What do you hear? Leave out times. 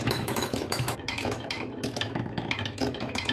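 Glass marbles rolling and rattling along the wooden tracks of a HABA marble run, with many sharp clinks as they hit joints, rails and the drop holes.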